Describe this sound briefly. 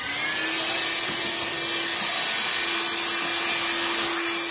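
Shop vacuum switched on with a click.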